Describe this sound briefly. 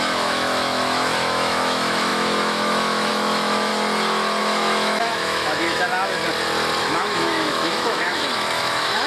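Small engine of a backpack power sprayer running steadily, with voices in the background.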